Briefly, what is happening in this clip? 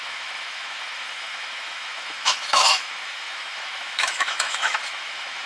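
Metal spoon clinking and scraping against an opened tin of cat food while the food is spooned into steel bowls.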